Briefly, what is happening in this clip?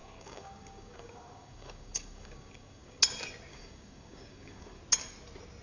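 Close-miked chewing of poha topped with crunchy sev and peanuts.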